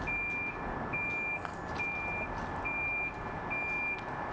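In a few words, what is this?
backup alarm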